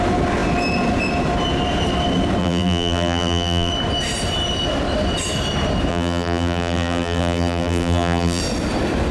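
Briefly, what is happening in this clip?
Class 66 diesel-electric freight locomotive, with its two-stroke V12 engine, hauling a train of loaded coal hopper wagons past.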